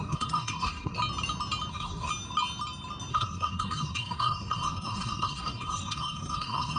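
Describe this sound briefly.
Small bells on a grazing flock of sheep tinkling continuously and unevenly, many overlapping light rings, over a steady low rumble.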